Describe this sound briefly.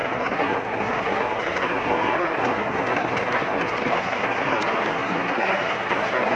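Steady rush of wind buffeting the microphone of a phone carried on a moving motorcycle, with road and riding noise underneath.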